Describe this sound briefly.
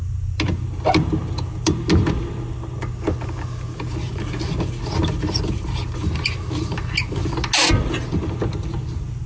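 Hands and tools working wires into a metal electrical disconnect box: scattered clicks, taps and small rattles.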